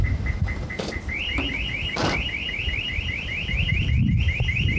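Suzuki car's anti-theft alarm going off, set off by opening the car without unlocking it first. It starts as a steady high beeping tone, then about one and a half seconds in switches to rapid rising chirps, about five a second. A few sharp clicks sound over it, the loudest near the middle.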